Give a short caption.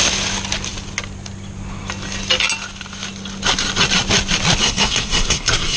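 Serrated saw edge of a folding camping shovel sawing through a live tree branch. The back-and-forth strokes come in several quick runs with short pauses between them, over a steady low hum.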